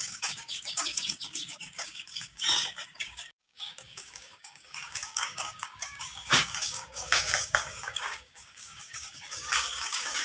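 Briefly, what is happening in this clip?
Domestic rabbits munching fresh green leaves close up: fast, crisp crunching clicks, with a few brief pauses.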